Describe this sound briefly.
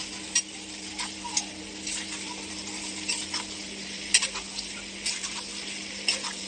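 Chicken pieces sizzling in oil in a steel kadai while a metal spatula stirs them, scraping and clinking against the pan.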